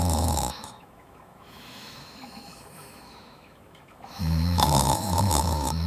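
Snoring from sleeping pirate characters. One long snore ends about half a second in, and a second long snore comes about four seconds in, with a softer breathy stretch between them.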